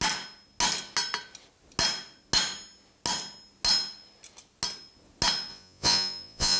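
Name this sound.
hammer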